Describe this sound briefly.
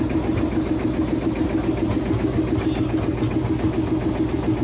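Landini hot-bulb (testa calda) tractor's single-cylinder two-stroke engine running at a steady slow idle, an even, regular stream of exhaust beats.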